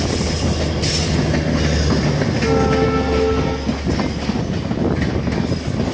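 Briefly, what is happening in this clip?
Indian Railways express train rushing past close by, coaches rumbling and wheels clattering over the rail joints.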